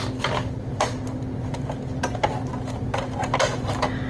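Scattered plastic clicks and knocks from an LCD monitor's back housing as its clip latches are pressed in and the panel is worked loose, the sharpest about a second in and again near the end, over a steady low hum.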